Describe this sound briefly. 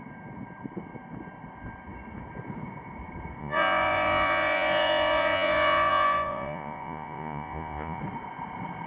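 Approaching diesel freight train headed by NR-class locomotives.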